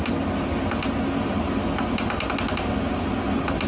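Clicking of the volume-up button on a desktop RGB computer speaker, pressed singly twice and then in two quick runs of about six clicks, turning the volume all the way up.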